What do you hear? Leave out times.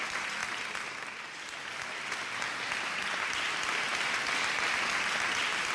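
Audience applauding.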